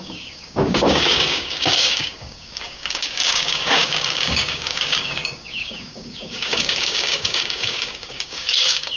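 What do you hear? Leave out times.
Handling feed in a feed room: the screw-top lid of a plastic feed bin is turned and knocked, and a plastic scoop of feed pellets is poured into a ceramic bowl, with scattered clatter and rattles. A few short chirps come through as well.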